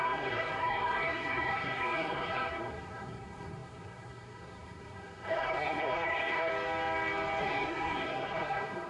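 Locomotive air horn sounding two long blasts, a chord of several notes held for about three and four seconds, with a short gap between them.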